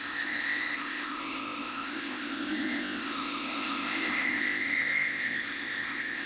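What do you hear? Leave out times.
Corded electric drill spinning a 1-1/4-inch Lenox diamond hole saw through the wall of an antique claw-foot tub: a steady grinding whine that wavers a little in pitch as the bit cuts well.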